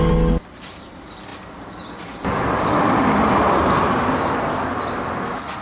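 A strummed acoustic guitar chord rings and cuts off abruptly under a second in; after a short silence, a steady outdoor background hum comes in, with faint bird chirps.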